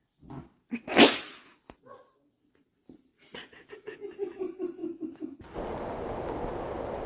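A white puppy sneezes once, a short loud burst about a second in. Later comes a run of quick soft pulses, about five a second. From just past halfway a steady hiss of room noise takes over.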